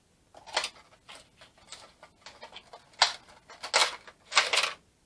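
Cardboard Funko Pop window box being opened by hand: a series of short rustles and scrapes of cardboard and plastic packaging, the three loudest in the last two seconds.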